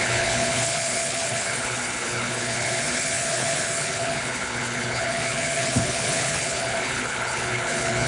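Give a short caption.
Upright bagless vacuum cleaner running on carpet with a steady motor whine and rushing air, sucking up small crunchy fragments with a crackling crunch.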